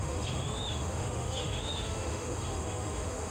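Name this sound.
bird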